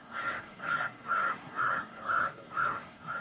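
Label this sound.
crow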